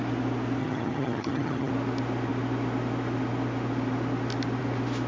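Steady electrical hum and airy fan noise of running grow-room equipment, with a low, even drone and a couple of faint ticks.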